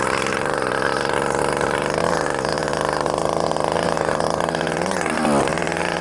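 Small 100cc petrol bicycle-kit engine on a motorised mountain bike running loud and steady as the bike is ridden, a rapid buzzing put-put through an old, cut-down exhaust pipe. The pitch lifts briefly twice.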